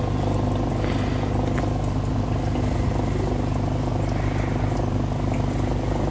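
Steady low hum of an aquarium pump, with faint short high chirps a few times over it.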